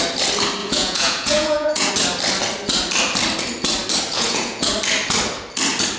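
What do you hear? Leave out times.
Clogging shoe taps striking a wooden floor in fast, continuous strings of beats, the scuff, pop, flap, step rhythm of repeated triple burtons.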